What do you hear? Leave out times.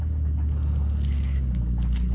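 Fillet knife scraping and clicking along a Rio Grande cichlid's rib cage as the fillet is cut away, over a low steady mechanical hum that shifts in pitch a couple of times.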